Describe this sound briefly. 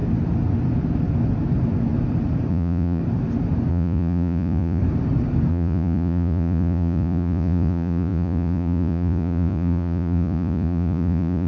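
Steady roar inside the cabin of an Airbus A380 with its engines running, with a low, even hum underneath.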